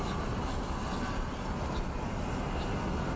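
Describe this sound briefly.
Steady loud drone of a bus's diesel engine and tyres on the road, heard from inside the driver's cabin while cruising.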